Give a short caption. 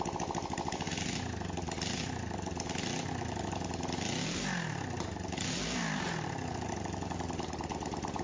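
Home-built two-cylinder engine converted from a single-cylinder Honda motorcycle engine, running on its stand with twin carburettors and no exhaust pipe fitted.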